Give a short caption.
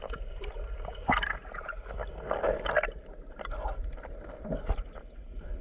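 Water gurgling and churning heard from under water, a muffled low rumble with scattered knocks and bumps around a net full of fish.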